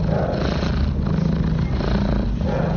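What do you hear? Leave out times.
Domestic cat purring steadily while being brushed, the low rumble swelling and fading in an even rhythm.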